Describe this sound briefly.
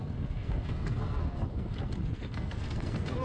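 Steady wind buffeting a bike-mounted camera's microphone as a bicycle rides along a rough dirt double-track, with a constant low rumble.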